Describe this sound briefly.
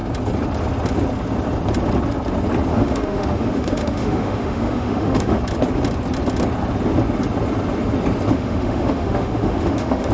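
Yamaha golf cart driving along a gravel lane: a steady running noise, with tyres crunching over the gravel and occasional short rattles.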